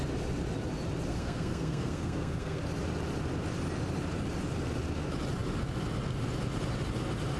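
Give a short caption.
Steady road and engine noise inside a moving vehicle's cabin, with the tyres running on a snow-covered road: an unbroken low rumble with no change in pace.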